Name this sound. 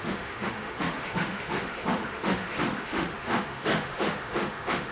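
steam locomotive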